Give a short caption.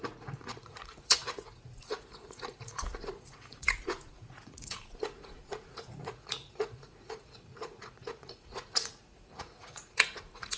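Chewing and mouth sounds of egusi soup and rice eaten by hand, with many irregular sharp clicks and smacks.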